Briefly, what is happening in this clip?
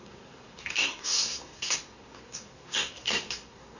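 Close-up eating sounds of a person picking apart and eating boiled Dungeness crab: irregular wet smacking, chewing and sharp crackles of shell, in scattered clusters with short pauses.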